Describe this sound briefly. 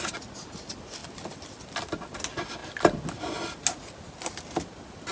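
Blue painter's tape and a plastic stencil being peeled up off a wooden board: faint rustling and crackling, with scattered small clicks at irregular times.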